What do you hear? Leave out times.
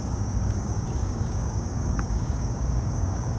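Crickets chirping outdoors, a steady high-pitched trill that runs unbroken, over a low background rumble, with a few faint clicks.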